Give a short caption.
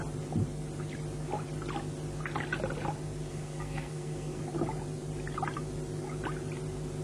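Water splashing and dripping in small irregular bursts, as in washing at a basin, over a steady low electrical hum.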